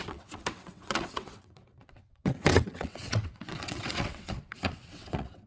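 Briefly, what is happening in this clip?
Shopping being rummaged through by hand: paper and cardboard rustling and crackling, with knocks of boxes and objects being moved about.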